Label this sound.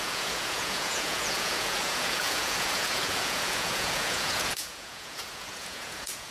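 stream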